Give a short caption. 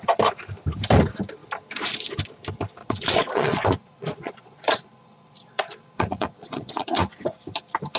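Handling noises close to the microphone: irregular clicks, knocks and rattles of a small device and other objects being picked up and moved about.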